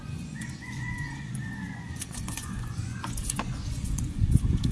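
A rooster crowing once, one long wavering call about half a second in, over scattered knocks and rustling from a fishing net being hauled by hand into a wooden boat.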